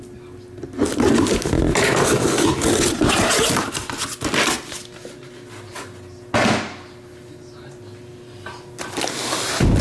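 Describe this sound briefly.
A cardboard shipping box being opened and unpacked by hand: rustling and scraping of cardboard and packing tape, broken by thunks as boxed items are set down on the table. The handling comes in bursts.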